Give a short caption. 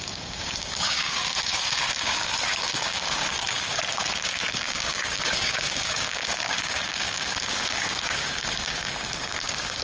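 Bacon sizzling in hot oil in a frying pan, with scattered sharp pops.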